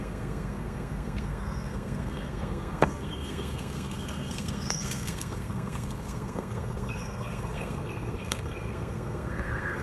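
Birds calling over a steady low background hiss outdoors: short high rising chirps now and then, a quick run of repeated notes in the middle, and a cluster of harsher warbling calls near the end. A couple of sharp clicks stand out.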